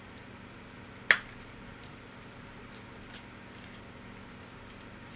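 Trading card in a plastic sleeve being handled and slid into a rigid plastic top loader: faint plastic rustling and light clicks, with one sharp click about a second in.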